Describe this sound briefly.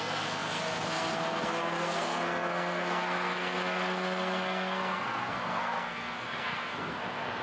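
Several racing cars drive past one after another at speed, their engine notes rising under acceleration and dropping in pitch as each goes by. Wind rumbles on the microphone.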